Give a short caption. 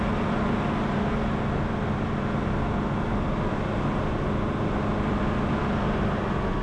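Mitsubishi Challenger four-wheel drive running steadily as it is driven up a dirt trail, heard close to the front of the vehicle with road and wind noise over the engine hum.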